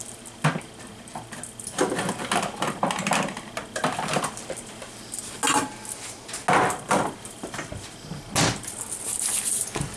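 Kitchen containers and measuring utensils being handled and set down, with light clicks and rattles and a few sharp knocks in the second half.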